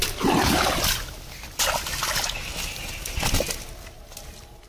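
Freshly caught carp thrashing inside a wet cast net on muddy ground: irregular wet slaps and rustles of the mesh. The loudest bursts come about half a second in and at about three and a half seconds, and the sound dies down near the end.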